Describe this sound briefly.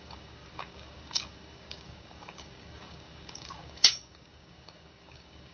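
Close-miked chewing of a steamed chicken momo dipped in red chutney.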